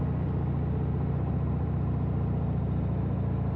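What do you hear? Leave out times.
1992 Harley-Davidson Heritage Softail Classic's 1340 cc Evolution V-twin running steadily under way, its pitch shifting only slightly with small throttle changes.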